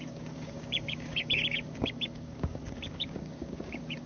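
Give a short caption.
Two-day-old ducklings peeping: runs of short, high chirps repeated rapidly throughout, over a steady low hum and a few light taps.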